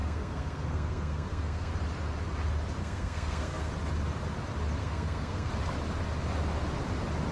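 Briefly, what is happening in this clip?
Sea surf washing onto a sandy beach, a steady rushing noise that swells now and then as larger waves break, over a constant low rumble of wind on the microphone.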